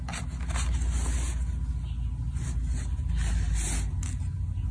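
Embroidery thread being drawn through hooped cloth and under a woven thread net, with a hand brushing over the fabric: a series of short, scratchy rasps over a low steady hum.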